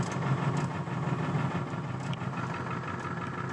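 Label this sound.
truck engine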